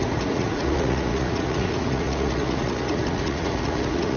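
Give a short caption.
Antique mechanical watch movements ticking in an even, rapid rhythm over a steady background hiss.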